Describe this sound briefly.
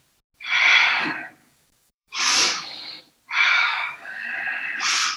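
Slow, audible human breathing.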